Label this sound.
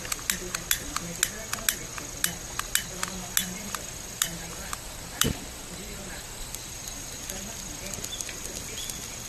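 lighter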